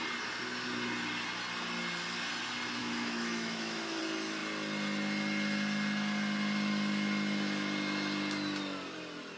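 1958 Hoover Junior 1334 upright vacuum cleaner running over carpet with a steady motor hum and whine. About eight and a half seconds in, it is switched off and the motor winds down, its pitch falling as the sound fades.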